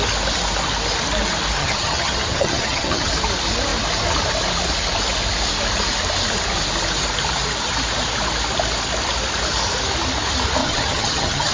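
Shallow rocky mountain stream flowing steadily over stones.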